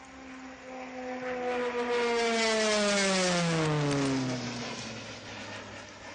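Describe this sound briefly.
An aircraft passing low overhead.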